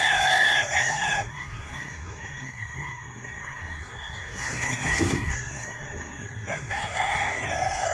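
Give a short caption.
Gamefowl roosters crowing.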